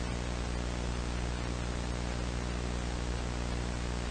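Steady mains hum with hiss, like the sound of an analogue video line whose input signal has been lost.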